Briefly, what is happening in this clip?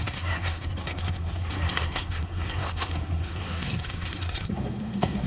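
Slime being squeezed and pressed by hand.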